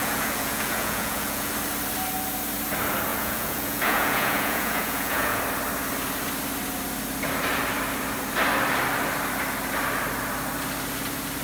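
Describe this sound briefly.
Large colliery winding engine running slowly.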